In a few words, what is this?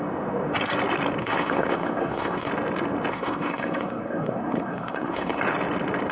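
cable handling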